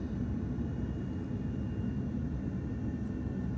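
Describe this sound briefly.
Steady cabin roar inside an Airbus A330-300 on final approach: engine and airflow noise with faint whining engine tones that slowly drift in pitch.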